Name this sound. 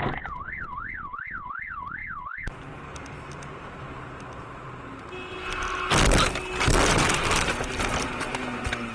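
car alarm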